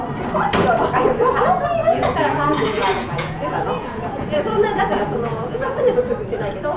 Cafe, Leninsky, Moscow, Russia - ReadyMade
ReadyMade coffee shop